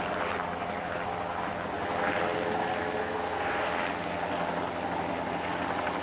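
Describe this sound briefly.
Light helicopter circling low overhead.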